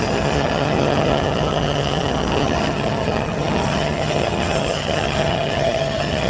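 Washington Metro train pulling into an underground station, its steel wheels rolling steadily along the rail with high squealing tones over the noise.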